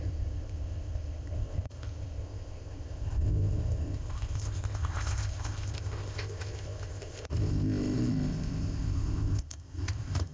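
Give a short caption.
A car creeping over things on asphalt, its tyre crushing soda cans with balloons, cucumbers and a plastic toy exhaust pipe. Under it runs the low rumble of the car, with clusters of sharp cracks and crunches as the objects give way.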